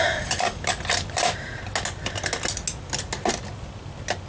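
Irregular clicks and taps of makeup brushes and small plastic cases being picked up and moved about on a table while a different brush is searched for.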